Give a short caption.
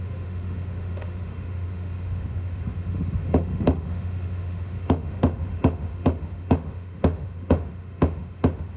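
Paintless dent repair tap-down: a hammer striking a knockdown tool against a car's sheet metal to lower high spots along a body line. A few scattered taps come first.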